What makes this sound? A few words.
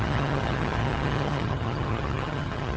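traffic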